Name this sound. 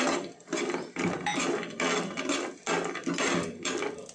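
frying pan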